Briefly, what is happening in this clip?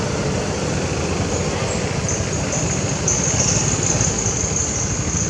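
Steady outdoor background noise.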